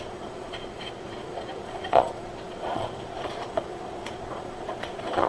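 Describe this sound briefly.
Hands working deco mesh onto a wreath-style rail: scattered faint clicks and light rustling.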